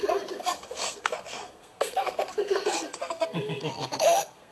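A toddler laughing out loud in repeated bursts of giggles, with a short pause about two seconds in.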